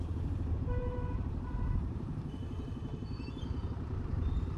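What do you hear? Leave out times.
Motorcycle engine running steadily under way in traffic.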